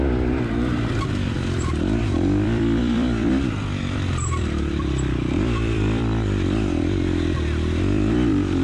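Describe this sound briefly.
Dirt bike engine heard from an onboard camera, revving up and falling back again and again as the throttle is worked and gears change at racing pace.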